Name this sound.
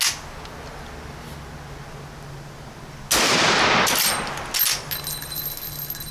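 rifle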